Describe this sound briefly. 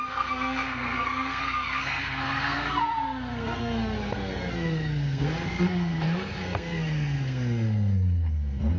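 Mazda RX-8's rotary engine held at high revs while it spins donuts.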